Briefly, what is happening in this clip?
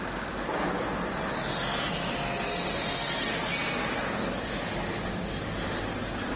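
Chain-driven flange roll forming line running with a steady mechanical noise and low hum.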